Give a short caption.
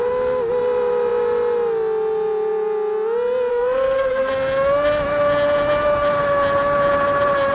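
Coptergeist CGX250 mini quadcopter's motors and propellers whining in flight, a steady pitched drone.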